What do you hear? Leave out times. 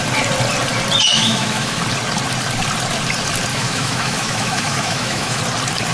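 Muddy water trickling and splashing as a fishing net is worked through a shallow pool.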